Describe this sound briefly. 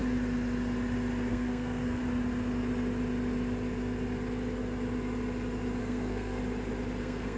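Genie GTH telehandler reversing.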